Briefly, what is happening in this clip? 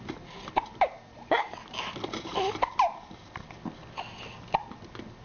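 A four-month-old baby's short, breathy laughs and squeaks, coming as a handful of separate little gasps with pauses between them.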